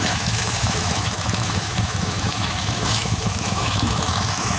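Thick tomato sauce sizzling in a hot wok while a spatula stirs it, scraping the pan now and then. The sizzle cuts off suddenly near the end.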